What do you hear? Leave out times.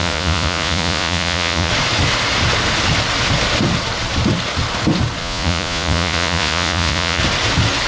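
Concrete pump truck running while concrete pours from the boom's end hose into steel wall forms: a steady rushing noise with many quick, irregular low thumps.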